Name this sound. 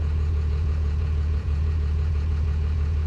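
vehicle engine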